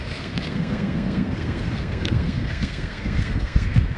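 Wind buffeting the microphone of a moving camera: an irregular, gusting low rumble with a hiss above it and a few faint ticks, and a sharper knock near the end.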